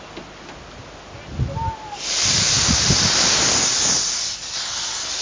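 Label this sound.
steam locomotive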